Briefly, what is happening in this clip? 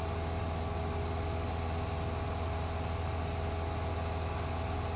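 Cessna 172's single piston engine and propeller running steadily at cruise power, a loud, unchanging low hum with steady tones above it, heard from inside the cabin.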